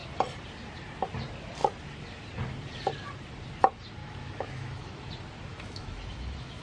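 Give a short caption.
Cleaver chopping a chili on a wooden cutting board.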